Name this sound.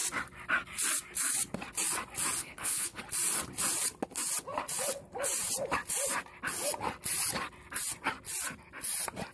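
dog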